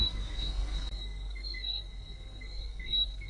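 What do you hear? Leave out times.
Night chorus of Antillean frogs: many high, whistled calls overlapping continuously.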